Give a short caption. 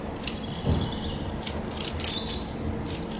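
Regular 3x3 Rubik's cube being turned by hand: a run of short, irregular plastic clicks as the layers are twisted. A few birds chirp briefly in the background.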